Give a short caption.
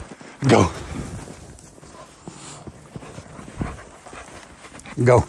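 A young livestock guardian dog moving close by in snow, with faint scuffling and breathing, between three short shouts of "go".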